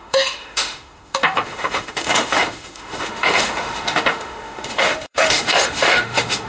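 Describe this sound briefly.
Glazed clay roof tiles clinking and knocking against each other and the roof as they are handled and laid.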